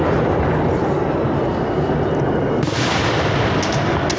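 Aerial firework shells bursting over a continuous rumbling background. There is one sharp bang nearly three seconds in and a few quick cracks shortly before the end.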